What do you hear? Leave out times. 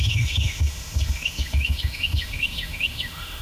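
A wild turkey yelping.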